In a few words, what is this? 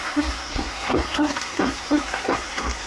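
spatula stirring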